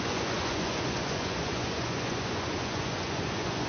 Troon, Camborne, Cornwall, UK - Wind Through The Trees
Been walking through these woods a lot recently listening to the wind blowing through the trees, so I thought I would head down there on a dryish day and record an atmosphere. I used a pair of DPA4060 microphones, Sound Devices Mixpre-D and a Tascam DR-100 to capture the recording. I've done a little bit of post-processing, only slight EQ adjustments to remove some low frequency rumble that was in the recording.
23 December 2015